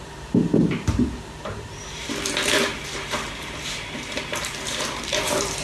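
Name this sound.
water tap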